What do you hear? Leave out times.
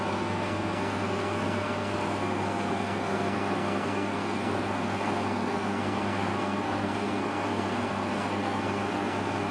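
Portable forced-air torpedo heater running with its burner lit: a steady fan-and-burner rush over a low, constant hum.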